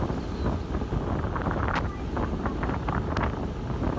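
Strong wind buffeting the microphone in a steady low rumble, with a few short crackles.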